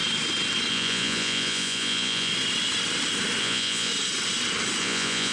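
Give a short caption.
Eurocopter EC135 air-ambulance helicopter running on the ground with a steady high turbine whine.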